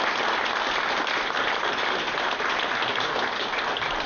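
An audience applauding, many hands clapping together; the applause starts to fade near the end.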